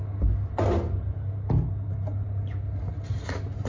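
Kitchen cupboard doors and items knocking and clunking, with two louder thuds about a second and two seconds in and lighter knocks between, over a steady low hum.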